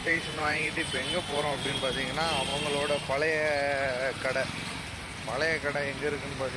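A man talking over a steady low hum of street traffic.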